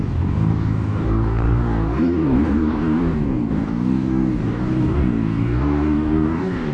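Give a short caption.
Motocross dirt bike engine heard close up from on the bike, revving up and dropping back again and again as the rider accelerates and rolls off the throttle around the track.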